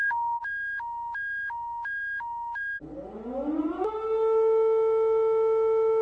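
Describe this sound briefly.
A run of emergency-alert tones.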